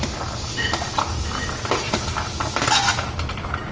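A fork and a plastic meal-prep container clinking and scraping against a ceramic plate as food is tipped and pushed out onto it: scattered light clinks and scrapes, with a cluster about two and a half seconds in.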